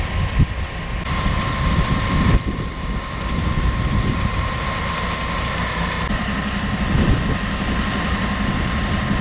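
Heavy engine of a water tanker truck running steadily at idle, a constant low rumble with a steady hum added about five and a half seconds in.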